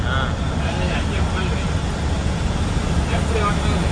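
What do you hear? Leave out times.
Steady low drone of a sleeper coach's engine and tyres on the highway, heard from inside the moving bus. Faint voices come through over it now and then.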